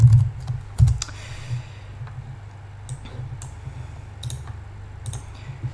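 Computer keyboard typing, loud, in the first second, then a few scattered clicks, all over a steady low hum from a desk fan.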